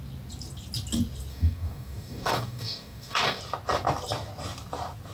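Scattered soft clicks and squishes of hands working watery slime in a plastic bowl, with two sharper clicks a little under a second apart around the middle.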